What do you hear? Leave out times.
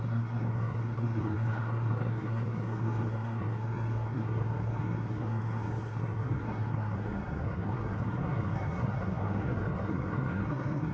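Car AM radio hissing with static, with a few faint crackles that come from lightning. The car's low steady drive drone sits under it.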